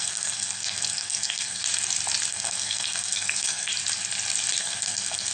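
Chopped onions sizzling in hot oil in a clay cooking pot, a steady hiss with scattered sharp crackles.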